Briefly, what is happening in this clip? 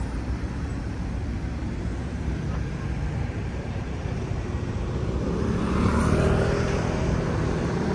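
A vehicle engine passes close by over a steady background rumble of street noise.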